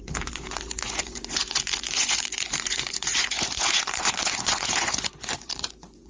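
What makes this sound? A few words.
card pack wrapper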